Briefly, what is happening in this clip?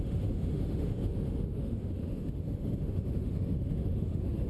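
Steady airflow buffeting the microphone of a camera mounted on a hang glider's wing in flight: a low, even wind rumble with no other sound.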